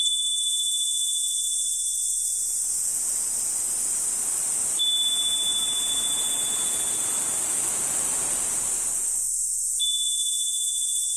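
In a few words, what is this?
chime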